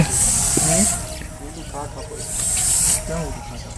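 Paint spray gun fed by an air compressor, triggered in two short bursts of compressed-air hiss, each under a second long, about two seconds apart.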